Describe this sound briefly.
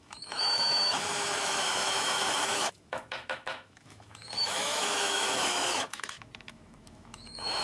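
Cordless drill with a 3 mm bit drilling small holes through thin steel sheet.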